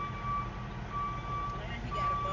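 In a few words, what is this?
reversing alarm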